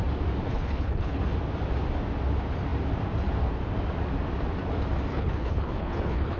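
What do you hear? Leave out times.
Long freight train of tank cars rolling past, a steady low rumble that neither rises nor fades, mixed with wind buffeting the microphone.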